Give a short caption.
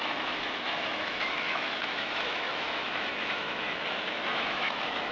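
Strong stream of water pouring from an outlet pipe and splashing down over a brick and stone ledge: a steady rushing, splashing noise.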